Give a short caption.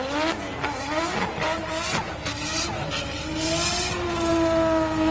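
Drift car's engine revving hard and holding high revs through a long slide, with the tyres squealing.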